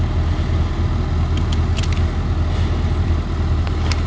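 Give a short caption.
Range Rover Sport's engine running at low revs in a steady low drone as the SUV crawls over a rocky trail, with a few sharp clicks and knocks from stones.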